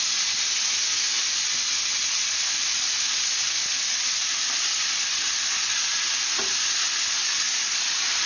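Morel mushrooms sizzling steadily in hot oil with fried onion in a frying pan as handfuls are dropped in.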